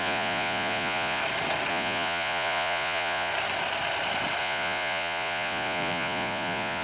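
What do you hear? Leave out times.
John Deere 1020 tractor's three-cylinder gas engine running steadily.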